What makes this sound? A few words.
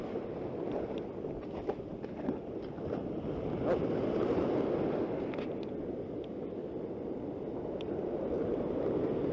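wind and surf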